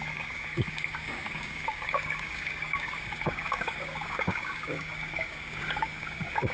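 Underwater ambience picked up by a submerged camera: a steady low hum under irregular sharp clicks and crackles.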